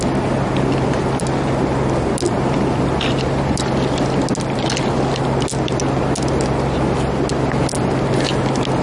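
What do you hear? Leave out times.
Fingers working through the soft, wet flesh of an opened freshwater pearl mussel, with small squishes and scattered sharp clicks at irregular intervals as pearls are picked out.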